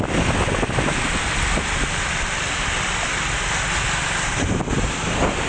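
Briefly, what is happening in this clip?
Road traffic of cars and motorbikes going by, with wind buffeting the microphone in a loud, fluctuating rumble.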